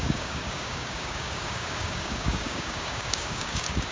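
Wind rumbling on the microphone, in a few low gusts, over faint outdoor hiss.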